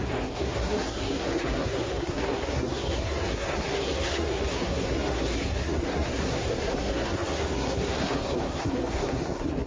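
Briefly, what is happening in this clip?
Steady wind buffeting the microphone on a moving harbour ferry, over a constant rush of water and engine noise.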